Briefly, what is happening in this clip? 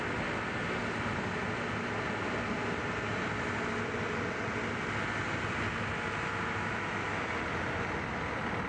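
Steady diesel engine running on a floating crane vessel, an even low rumble that neither rises nor falls while the crane works.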